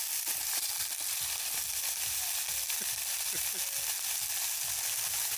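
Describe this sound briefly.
Pork belly strips sizzling in a frying pan on a portable gas stove.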